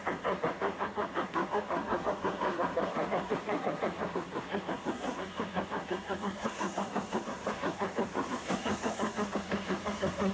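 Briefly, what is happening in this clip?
Steam locomotive under power, its exhaust beats chuffing in a quick, even rhythm and growing steadily louder as it approaches.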